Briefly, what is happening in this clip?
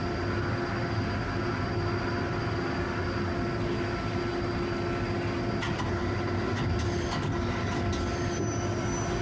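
Daewoo Puma 200MS CNC turn-mill center running under power: a steady mechanical whine made of several held tones.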